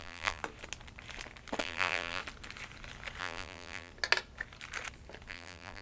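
Clear plastic packaging on a cardboard backing being cut and peeled open: crinkling and tearing plastic with scattered small clicks, and one sharper crack a little over four seconds in.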